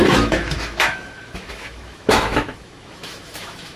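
Sheet-metal cover of an HP Elite small form factor desktop case being unlatched with its release lever and lifted off: a clatter of metal clicks at the start, a single click about a second in, and a louder metallic clatter a little over two seconds in.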